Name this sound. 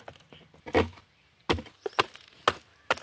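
cardboard box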